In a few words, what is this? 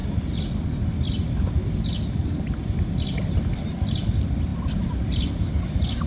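bird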